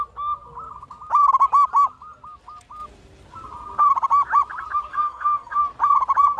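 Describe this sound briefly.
Local Indonesian zebra dove (perkutut) cooing loudly.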